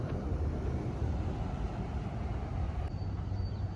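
Street traffic noise: a steady rumble of vehicles on a city road. About three seconds in, a thin steady high whine joins it.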